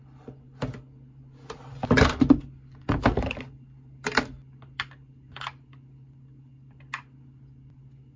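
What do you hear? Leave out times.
Plastic food-storage containers and lunchbox trays handled on a countertop: scattered clicks, taps and knocks as clip lids are opened and boxes are picked up and set down, in three busier clusters, over a steady low hum.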